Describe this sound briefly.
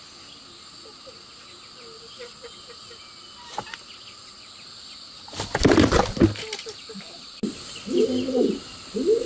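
Chickens.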